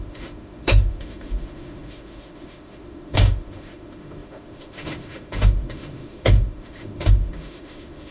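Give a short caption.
Baseball trading cards flipped through by hand one at a time, each card slid off the front of the stack with a short sharp snap of card stock. There are about eight snaps, irregularly spaced, with faint room noise between them.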